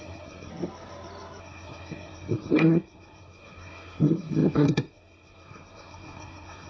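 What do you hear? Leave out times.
Metal clinks and knocks from a cast-iron hand-crank meat grinder being handled and taken apart.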